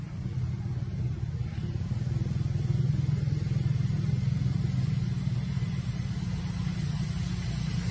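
Low, steady rumble of a motor vehicle's engine running, growing louder about one and a half seconds in and then holding.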